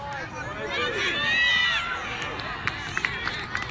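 Several voices shouting across a soccer field, loudest in a high, drawn-out shout about a second in. Near the end comes a quick run of sharp taps.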